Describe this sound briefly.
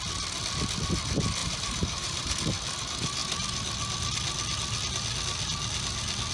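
Excavation robot's electric motors running, a steady high whine over a low rumble.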